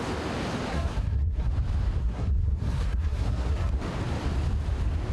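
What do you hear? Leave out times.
Storm-force wind gusting against the microphone with a heavy, uneven low rumble, over the hiss of rough surf and spray breaking on a rocky shore.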